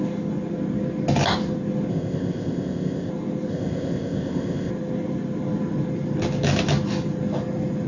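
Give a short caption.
Kitchen knife chopping a red onion on a wooden chopping board.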